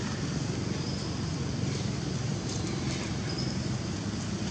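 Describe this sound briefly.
Steady low rumbling background noise with a few faint high ticks.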